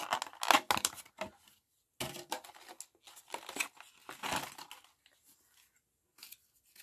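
Clear plastic blister packaging crinkling and crackling as hands handle it, in irregular bursts that die away about four and a half seconds in.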